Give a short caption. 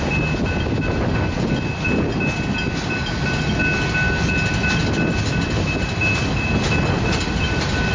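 Freight train cars (flatcars, tank cars and boxcars) rolling past, with a loud steady rumble and the clatter of wheels on the rails, and a steady high ringing tone over the top.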